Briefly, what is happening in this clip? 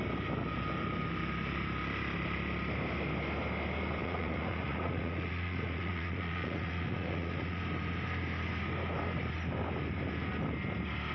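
Motorcycle engine running at a steady cruising pace while riding, with wind noise on the microphone.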